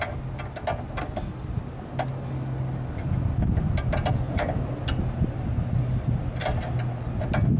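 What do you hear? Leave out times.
Hand ratchet clicking in quick, uneven runs as a nut on the front suspension behind the brake caliper is turned.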